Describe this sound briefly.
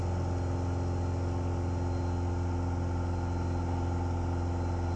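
Single piston engine and propeller of a light aircraft running steadily in flight, a constant low drone heard from inside the cabin.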